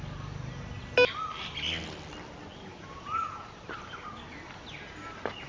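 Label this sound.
crow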